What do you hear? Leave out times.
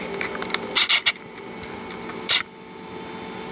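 Handling noise from a hand-held camera.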